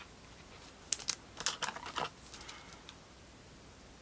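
Light clicks and taps of trading cards and plastic card holders being handled on a table: a few sharp clicks a little after a second in, a quick run of them for about half a second after that, then a faint rustle.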